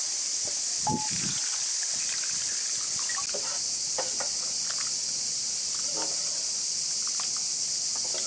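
A hand swishing and sloshing water in a terracotta pot, with small splashes and drips, over a steady high hiss. A short chirp sounds about a second in.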